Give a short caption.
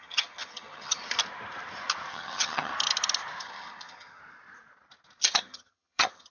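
Ratchet, socket and extension clicking and clinking as spark plugs are threaded back into the cylinder head and tightened, with a busy run of small metal clicks that swells and fades.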